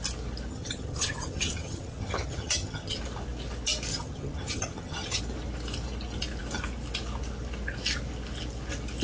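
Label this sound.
cutlery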